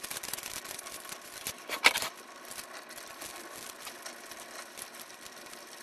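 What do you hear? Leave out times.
A sheet of paper rustling and crinkling as it is folded.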